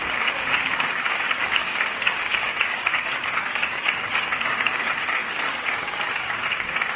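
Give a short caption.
Audience applauding: many hands clapping in a steady, dense patter that holds at the same level throughout.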